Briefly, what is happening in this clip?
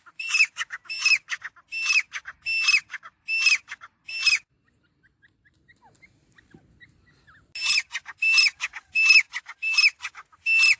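Grey francolin calling.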